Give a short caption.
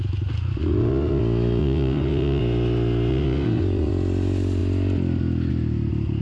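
Honda CRF150F's single-cylinder four-stroke dirt-bike engine running under load while being ridden, its note rising and falling again and again as the rider accelerates, shifts and eases off.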